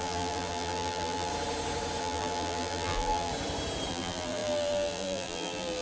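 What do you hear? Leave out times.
Faure FWF10141PS front-loading washing machine on its 800 rpm spin cycle: the drum spinning at speed with a steady whine of several tones.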